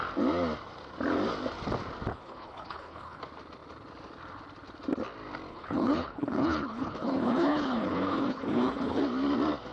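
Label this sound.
dirt bike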